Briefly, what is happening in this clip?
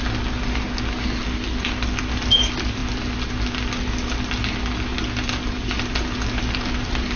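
A metal spoon stirs and scrapes through pasta with meatballs and sausage in a frying pan, with a few sharp clicks of spoon on pan and a faint sizzle of the food cooking, over a low steady hum.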